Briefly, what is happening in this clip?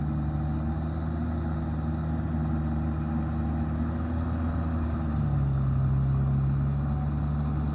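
Tractor engine running steadily while plowing.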